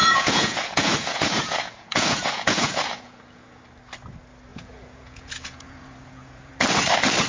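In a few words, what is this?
shotgun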